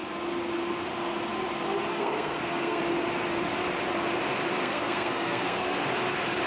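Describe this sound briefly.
Danhai light rail tram pulling into the station: a steady rumble of wheels and running gear with a steady hum, growing slowly louder.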